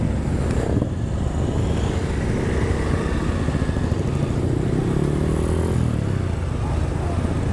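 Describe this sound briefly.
Motorcycle engine running as the bike pulls away into traffic, its pitch rising a few times as it accelerates, over steady road and wind noise.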